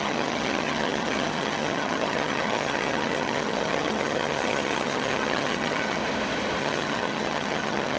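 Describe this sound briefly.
Freight train cars rolling past at a steady speed: the continuous, even rumble and rattle of steel wheels on the rails and the cars themselves.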